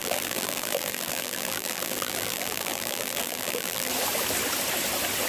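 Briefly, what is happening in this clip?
Small mountain stream running steadily over rocks, a continuous trickling and babbling, with a few faint clicks here and there.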